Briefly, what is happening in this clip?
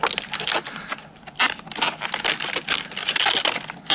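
A knife cutting up firm, crisp produce.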